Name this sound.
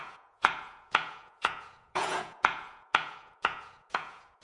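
clock; cleaver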